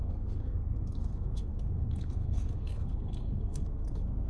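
Close-up chewing of food, with many short, irregular mouth clicks and smacks, over a steady low rumble.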